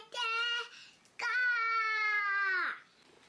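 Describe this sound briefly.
A child's voice singing three long held notes at a steady pitch.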